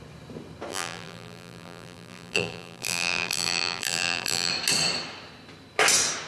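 Ball-peen hammer striking a sleeved steel punch, driving a slotted spring pin into a shift fork of a Borg-Warner T18 transmission's steel top cover: six sharp metallic taps about two a second, each ringing briefly, starting a little before the middle. Near the end comes one louder clank with a longer ring.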